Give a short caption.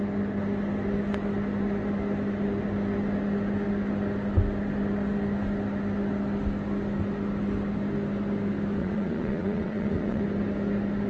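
Steady mechanical hum of a running appliance such as a fan.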